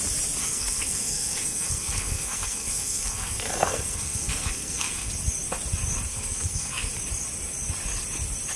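Wild Sri Lankan elephants moving about on a dirt track, with a short elephant call about three and a half seconds in and soft low thuds from their movement, over a steady high-pitched drone of insects.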